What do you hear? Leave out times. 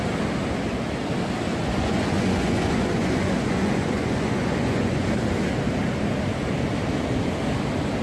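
Sea surf breaking and washing over a rocky shoreline.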